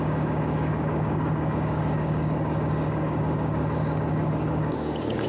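DAF 1160 six-cylinder diesel idling steadily at its dry exhaust outlet, a low even hum just after a cold start.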